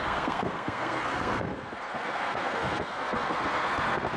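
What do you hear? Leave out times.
Steady rush of road and traffic noise from a car driving along an urban ring-road motorway, with wind buffeting the microphone in short crackles throughout.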